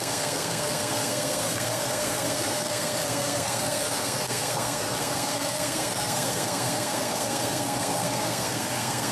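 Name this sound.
frying chicken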